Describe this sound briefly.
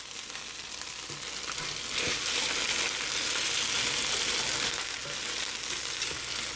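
Okra, yellow zucchini and onion in cornmeal sizzling steadily in a cast iron skillet as they pan-fry and brown.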